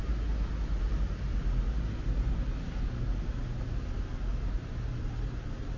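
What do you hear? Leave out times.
Steady low rumble of road traffic.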